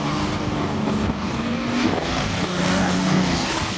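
Van engine running hard under acceleration, its pitch wavering and stepping, over a steady rush of noise.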